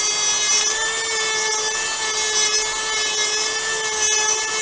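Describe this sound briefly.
Dremel Model 370 rotary tool running at full speed with a coarse sanding drum, grinding into a block of wood.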